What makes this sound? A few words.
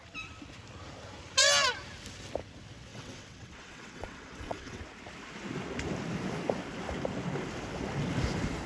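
elephant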